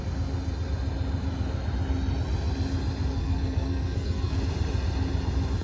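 Amtrak diesel-electric passenger locomotives (GE P42DC) running while standing on the track: a steady low rumble with a faint hum that comes and goes.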